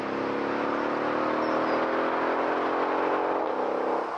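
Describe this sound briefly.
Mercedes CLS63 AMG's 5.5-litre twin-turbo V8 idling.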